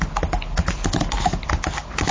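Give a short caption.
Computer keyboard typing.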